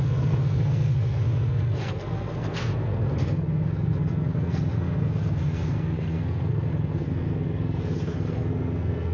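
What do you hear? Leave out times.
Sea-Doo personal watercraft engine running steadily under way.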